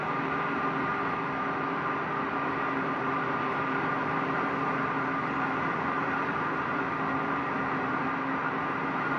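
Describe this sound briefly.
A steady, unchanging drone of several held tones over a soft hiss, like an ambient background sound bed.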